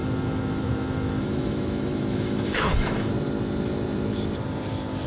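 A single sharp blow struck to a person's face about two and a half seconds in, over a steady low drone.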